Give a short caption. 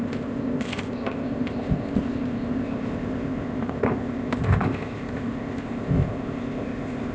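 Steady electrical hum from a public-address microphone and loudspeaker system.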